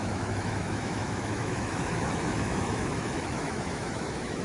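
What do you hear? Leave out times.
Sea waves washing on the shore: a steady rushing noise that swells and eases slowly.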